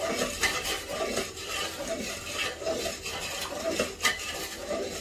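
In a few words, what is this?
spoon stirring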